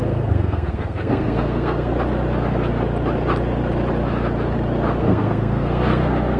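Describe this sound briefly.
Motorcycle engine running as the bike is ridden over a rough dirt track, its pitch rising and falling with the throttle.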